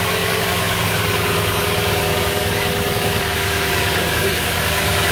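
A 2013 Lexus LX570's 5.7-litre V8 idling steadily. It is being run for a minute on its fresh oil fill so the new filter and drain plug can be checked for leaks.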